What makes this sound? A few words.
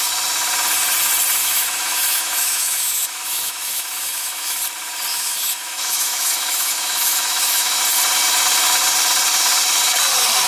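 belt grinder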